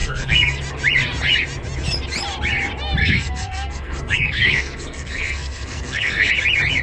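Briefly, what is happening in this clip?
A flock of zebra finches calling all at once: many short, quick, overlapping calls with no pause.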